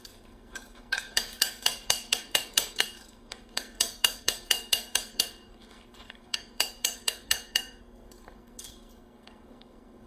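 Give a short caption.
Adjustable wrench tapping a freshly cast metal bar to chip off the crust of glassy smelting flux.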